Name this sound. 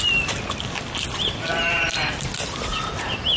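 animal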